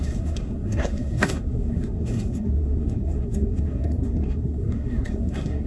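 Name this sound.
eating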